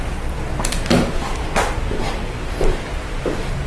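A few faint knocks and rustles of someone moving about a small room, then a sharp thump near the end as the camera is picked up and carried off.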